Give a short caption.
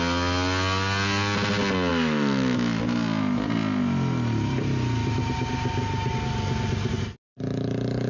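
Modified Yamaha Y15ZR single-cylinder four-stroke engine running on a motorcycle dyno, making two full-throttle pulls through an aftermarket exhaust.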